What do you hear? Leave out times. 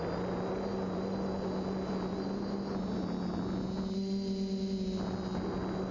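Quadcopter's electric motors and propellers humming steadily, heard from on board the airframe.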